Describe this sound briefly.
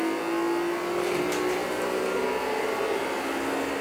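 Keio 8000 series train's Hitachi GTO-VVVF inverter and traction motors, heard from inside the car directly above the control unit: the magnetic whine of the motors, several tones gliding slowly up in pitch, over the steady noise of the running train.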